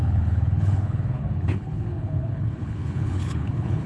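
Steady low rumble of a running engine, with a sharp click about one and a half seconds in.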